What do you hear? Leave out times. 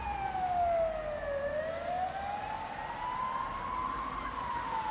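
Emergency vehicle siren on a slow wail.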